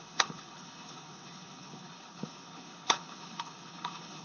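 Small metal parts clicking and tapping as a new condenser is worked into its bracket in a Delco distributor beside the points: a handful of scattered sharp clicks, the loudest about three seconds in.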